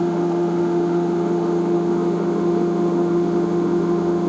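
Microwave oven running mid-cycle, heating a bowl of rice and water: a steady, even hum.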